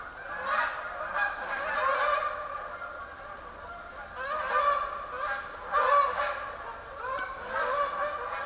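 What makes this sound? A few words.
goose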